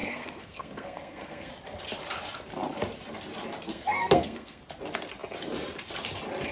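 Havanese puppies playing: small whimpering and yipping noises mixed with scratchy clicks of paws on a wooden balance board, with one sharp yip and knock about three and a half seconds in.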